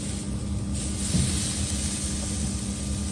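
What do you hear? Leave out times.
Steak sizzling on a hot flat-top griddle as its edges are seared, under a steady mechanical drone with a constant hum.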